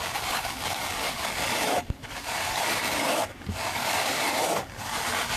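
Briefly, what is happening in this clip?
Two dry foam kitchen sponges with scouring-pad backs rubbed against each other by hand.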